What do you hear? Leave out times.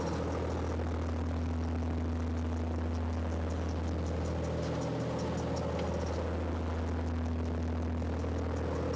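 Loud, steady drone of a fishing boat's engine under way.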